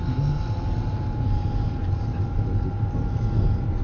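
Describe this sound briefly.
Radio-controlled scale model of a Dewoitine D.26 monoplane flying past.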